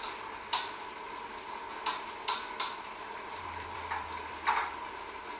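A cooking utensil clinking and tapping against a wok while stirring a simmering coconut-milk stew of chayote and chicken: about seven sharp, irregular clicks, the loudest about half a second in, over a faint steady simmer.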